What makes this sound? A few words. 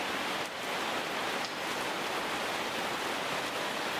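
rain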